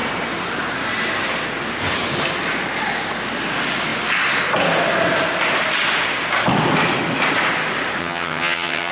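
Ice hockey game in a rink: repeated thuds of the puck and players hitting the boards over a steady din of the arena and crowd.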